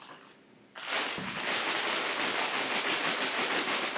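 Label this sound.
chip bag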